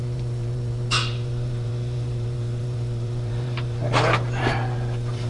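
Steady electrical mains hum, with brief rustles and light knocks from gloved hands handling a TIG torch: one short rustle about a second in, and a louder rustle and clatter about four seconds in.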